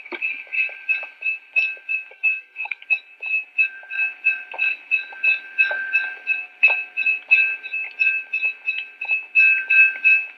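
Railroad crossing bell ringing steadily, about three strikes a second, heard on an old film soundtrack.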